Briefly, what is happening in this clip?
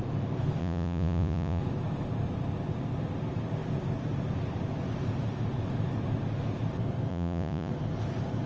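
Steady low drone of the ferry Aogashima Maru's engines, with wind noise on the microphone.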